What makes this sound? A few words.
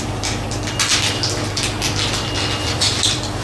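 keys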